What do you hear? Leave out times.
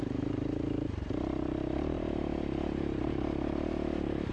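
Dirt bike engine running while being ridden along a rocky trail. Its note steps up and down several times as the rider works the throttle and gears.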